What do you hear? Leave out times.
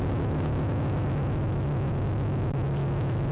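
Vehicle engine running over dense, steady noise.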